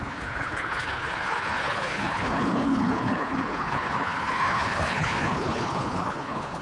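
A car passing on the road outside: tyre and engine noise that swells over a few seconds and then fades away.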